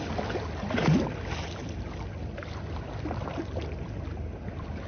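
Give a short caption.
Small waves of a calm sea lapping against a stony shore.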